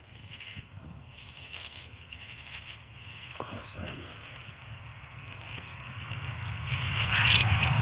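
Rustling and crackling of dry pine needles and forest-floor litter being handled close up. It grows louder and fuller over the last few seconds.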